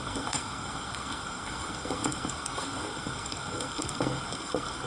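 Scattered light clicks and taps of small plastic parts being handled, as a small electric motor is worked into a toy torpedo's plastic hull. The sharpest click comes about half a second in, with a few softer ones around two and four seconds.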